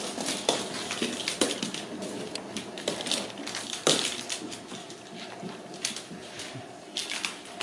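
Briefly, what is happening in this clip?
Kittens playing with a small ball on a hardwood floor: an irregular run of clicks, taps and rattles from the ball and their paws, some louder knocks among them.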